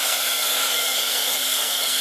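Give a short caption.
Handheld plasma cutter cutting through a steel tube: a loud, steady hiss and crackle of the arc over a steady hum.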